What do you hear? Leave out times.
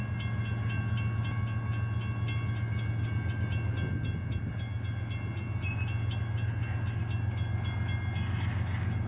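CSX GE ES44AH diesel-electric locomotive sounding its air horn as it approaches, pulling a freight train.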